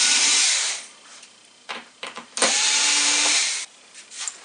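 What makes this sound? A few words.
electric screwdriver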